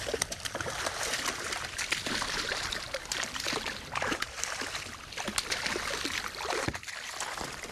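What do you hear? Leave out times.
A hooked white seabass, a small one, thrashing and splashing at the water's surface as it is reeled in, with repeated sharp splashes.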